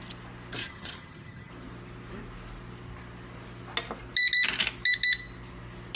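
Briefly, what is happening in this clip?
Electric lock's RFID card reader beeping as key fobs and an ID card are held to it to enrol them.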